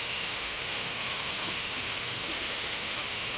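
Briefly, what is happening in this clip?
Steady hiss of rain, even and unbroken, with faint voices murmuring underneath.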